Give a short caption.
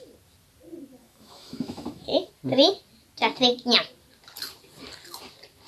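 People chewing small crunchy cracker-like cookies, with short crisp crunches, between brief bursts of voice.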